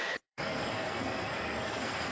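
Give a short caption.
Biscuit production line machinery running: a loud, steady mechanical whir with a constant high whine from the dough-sheet conveyors and forming rollers.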